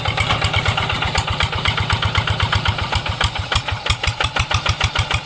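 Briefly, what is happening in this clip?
Hand tractor's single-cylinder diesel engine running steadily with a rapid, even chugging beat.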